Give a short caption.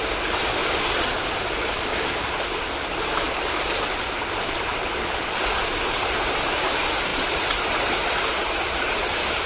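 Small river running fast over a shallow, stony stretch: a steady rush of flowing water.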